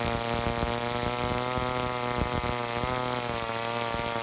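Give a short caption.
Homelite XL top-handle chainsaw's two-stroke engine running at full throttle while cutting through a log, its pitch dipping and recovering several times under the load of the cut.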